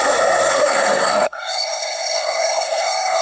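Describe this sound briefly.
High-speed ICE train rushing past at speed, played back through a laptop speaker.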